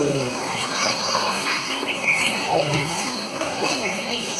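Outdoor garden ambience: birds chirping, with indistinct voices in the background.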